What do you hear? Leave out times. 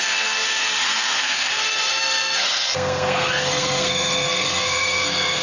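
Cordless 18V track saws, a Metabo and a Milwaukee M18, running along a guide rail while making bevel cuts through board: a steady high motor whine over the noise of the blade cutting.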